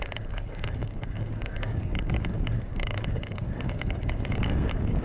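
Wind buffeting the microphone of a camera carried on a cyclocross bike ridden at speed over bumpy grass, with many quick rattles and clicks from the bike jolting over the rough ground.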